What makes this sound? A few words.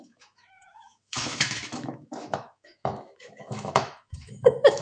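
cat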